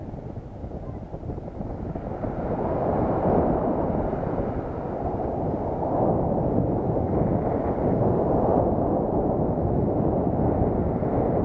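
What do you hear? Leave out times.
Wind rushing over the microphone of a camera carried by a paraglider in flight on the descent to land.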